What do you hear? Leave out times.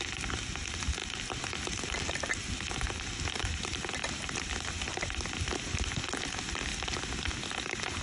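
Wild mushrooms and walnuts frying in a large aluminium pot, sizzling and crackling while a wooden spoon stirs and scrapes through them.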